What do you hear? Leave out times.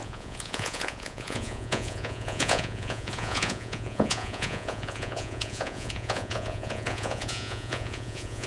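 Water running and splashing in an aquarium, with scattered clicks and knocks.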